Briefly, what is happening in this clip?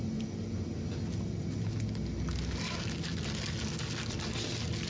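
Plastic bag rustling and crinkling in irregular bursts as a small wrapped package is handled and pulled from a cabinet under a sink.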